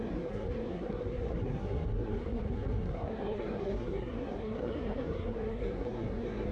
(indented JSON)
{
  "title": "[IIIV+tdr] - Vukov Spomenik, stanica: peron",
  "date": "2011-10-29 17:46:00",
  "latitude": "44.80",
  "longitude": "20.48",
  "altitude": "129",
  "timezone": "Europe/Belgrade"
}